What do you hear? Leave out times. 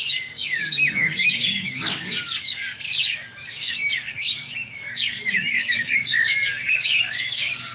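A dense chorus of many small birds chirping continuously, faint and steady.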